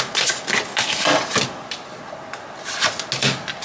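A deck of tarot cards being shuffled by hand, drawing a clarifier card: a quick run of papery flicks for about a second and a half, a short pause, then a few more flicks later on.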